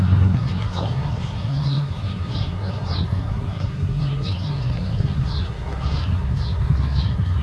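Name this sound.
hay grinder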